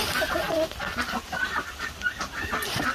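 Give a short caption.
A flock of hens clucking, many short calls overlapping throughout, with a few sharp clicks.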